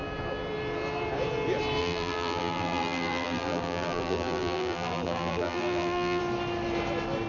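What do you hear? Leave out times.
The engine and propeller of a large 1:2.5 scale Speed Canard radio-controlled model airplane in flight.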